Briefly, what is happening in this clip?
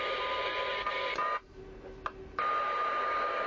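Band noise and static from a Ranger RCI-2970N2 ten-meter radio's speaker on receive, with steady heterodyne whistles over the hiss.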